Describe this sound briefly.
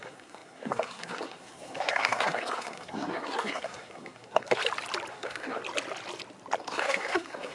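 Kayak paddle strokes splashing and dripping in calm lake water.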